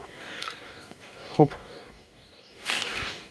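Water splashing and sloshing in a plastic bucket as a hand reaches in to take out a fish, with a brief louder splashy rush about two and a half seconds in.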